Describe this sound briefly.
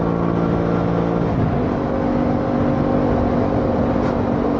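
Aprilia Tuono 660's parallel-twin engine running under way at road speed.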